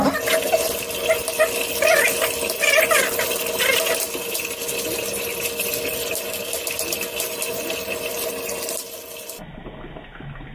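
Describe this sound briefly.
Kitchen knife cutting vegetables on a plastic cutting board, with scattered sharp taps over a steady background hum. The sound changes abruptly several times where short clips are joined.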